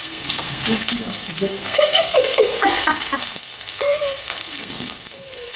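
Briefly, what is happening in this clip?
Chopped onion and garlic sizzling as they fry in hot oil in a kadai, a steady hiss.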